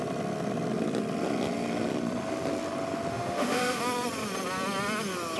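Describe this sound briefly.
Several off-road dirt bikes running along a trail, their engine notes rising and falling with the throttle.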